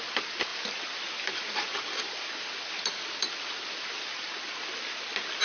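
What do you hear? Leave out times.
Kitchen knife chopping ginger on a plastic cutting board. Sharp knocks.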